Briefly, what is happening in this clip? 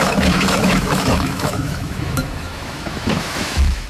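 Electric hand mixer running steadily in a bowl.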